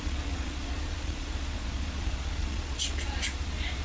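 A steady low hum runs under the pause, with a couple of short, sharp clicks about three seconds in.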